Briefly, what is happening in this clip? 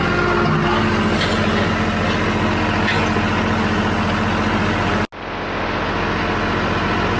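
John Deere tractor engine running steadily under load while it pulls a box grader along a dirt road.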